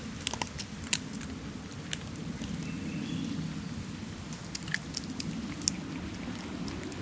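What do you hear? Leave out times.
Steady low rumble of wind and handling on a phone microphone, with scattered sharp clicks of cats chewing food from bowls.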